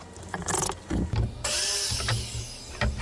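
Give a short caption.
Cordless drill driving pocket screws into wooden rails in short runs, mixed with knocks from a red mallet tapping the rails into place.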